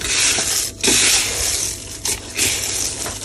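A hand in a plastic glove squeezing and kneading a dense mix of chocolate cake and cocoa buttercream in a bowl: irregular bursts of glove crinkling and soft squishing, with a few small knocks against the bowl.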